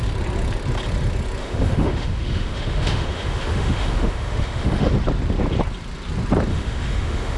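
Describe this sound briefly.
Steady wind buffeting a bike-mounted GoPro's microphone while riding, with road rumble from the bicycle's tyres on concrete.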